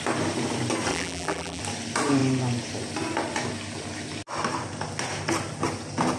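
Chicken pieces shallow-frying in hot oil in a pan, a steady sizzle with frequent crackles. About two-thirds of the way through, a brief break gives way to a spatula stirring and scraping egg and onion in a hot frying pan over a lighter sizzle.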